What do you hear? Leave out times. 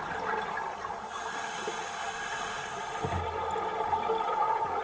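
Underwater ambience: a steady mechanical hum of several tones.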